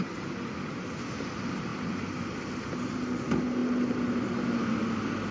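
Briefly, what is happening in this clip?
Busy road traffic: cars and trucks running and passing.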